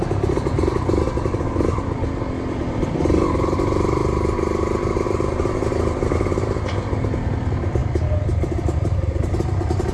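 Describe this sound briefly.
Motorcycle engine running under changing throttle, its pitch repeatedly rising and falling.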